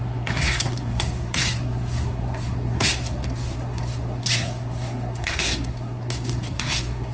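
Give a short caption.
Metal spoon clinking and scraping against a parchment-lined baking tray as cubed sweet potato is tossed in oil and spices: about a dozen sharp clicks at irregular intervals over a steady low hum.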